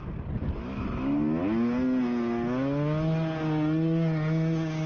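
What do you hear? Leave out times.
Dirt bike engine being ridden hard on an enduro trail, its pitch rising and falling over and over with the throttle and gear changes.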